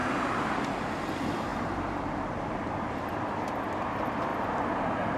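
Tosaden street tram running: a steady rumble and hum of wheels on rail and traction motor. The sound cuts out briefly near the end.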